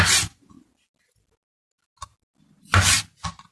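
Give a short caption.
Kitchen knife cutting cherry tomatoes on a plastic cutting board: a series of short, irregular knocks as the blade strikes the board.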